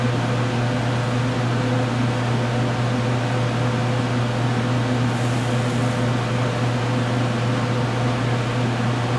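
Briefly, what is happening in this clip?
Steady mechanical hum of running fans: a strong low drone with a few fainter steady tones above it.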